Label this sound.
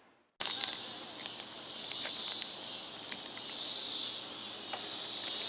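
insects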